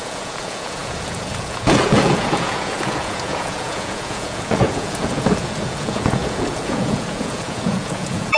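Steady rain with rolls of thunder, the first loud clap about one and a half seconds in and more rumbles a few seconds later. Distorted electric guitar cuts in right at the end.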